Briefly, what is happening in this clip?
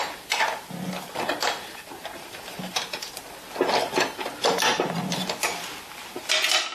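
Irregular metallic clinks and knocks of a hand wrench working loose the bolt that holds the wheel shaft on a snowblower's drive.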